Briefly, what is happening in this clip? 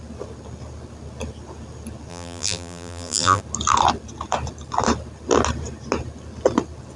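Close-up crunching of dried multani mitti (Fuller's earth) clay sticks coated in wet clay paste being bitten and chewed.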